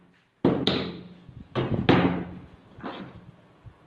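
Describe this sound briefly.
Pine boards of a wooden hinged book stand handled on a workbench: irregular wooden knocks and thunks mixed with longer scraping slides of wood on wood.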